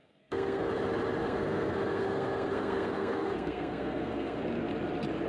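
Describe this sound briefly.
A steady engine running, most likely the crane lifting the wall panels.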